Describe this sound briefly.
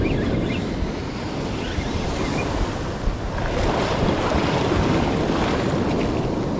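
Surf washing in and out over a sandy beach.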